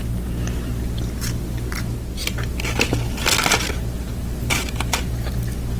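Close-miked chewing of honeycomb: scattered soft wet clicks and smacks, with a denser burst of sticky mouth noises a little past halfway.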